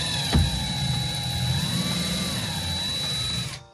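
Cordless drill running while driving a screw, its motor pitch wavering up and down as the trigger is worked, with one knock about half a second in. The motor stops suddenly just before the end.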